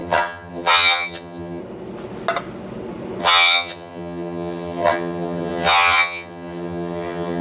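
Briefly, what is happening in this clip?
A spoon clinking and scraping against a stainless skillet and a metal muffin tin as sautéed vegetables are scooped out and dropped into the tin's cups.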